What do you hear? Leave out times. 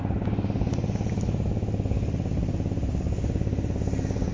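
Engine of a mud pump running steadily with an even hum.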